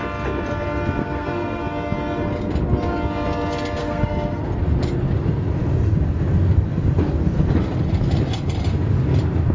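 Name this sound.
train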